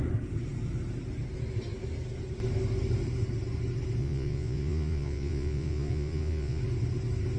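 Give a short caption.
Combine harvester running while harvesting corn, heard from inside the cab: a steady low engine and machinery drone with a constant hum.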